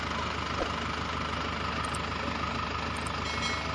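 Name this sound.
engine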